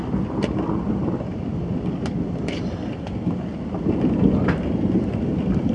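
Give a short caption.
Thunder rolling in several long, low rumbling swells over steadily falling rain, with scattered sharp ticks.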